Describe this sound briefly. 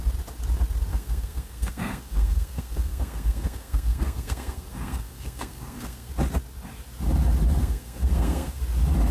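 Untipped flex nib of a Noodler's Ahab fountain pen scratching across paper as it writes cursive strokes, with a few small clicks.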